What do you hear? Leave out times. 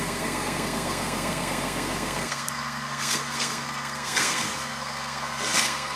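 Diesel engine of a tracked snow groomer running steadily as it works the slope, with a low engine hum.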